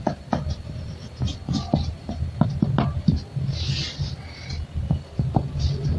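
Pastel crayon scraping and tapping on paper in short strokes, a string of small clicks and knocks with the sharpest about three seconds in.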